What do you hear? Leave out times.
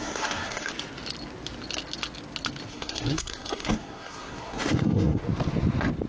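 Handling noise from someone moving about a car's cabin with a handheld camera: rustling, scattered clicks and knocks on the interior trim and door.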